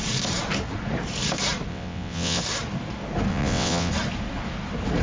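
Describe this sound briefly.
Kitchen knife slicing through an onion onto a cutting board.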